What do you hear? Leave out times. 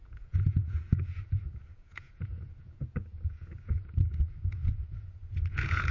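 Thumps and rumble on a helmet-mounted camera's microphone, with snow crunching and scraping as people move and dig around a stuck snowmobile.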